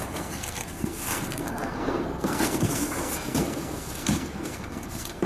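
Cardboard packaging and a moulded-pulp parts tray being handled and set down on a wooden pallet: scraping and rustling with half a dozen dull knocks, the loudest near the end.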